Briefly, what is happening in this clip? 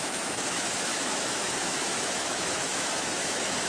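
Whitewater rapids on the River Tryweryn rushing loudly and steadily, briefly louder a few times.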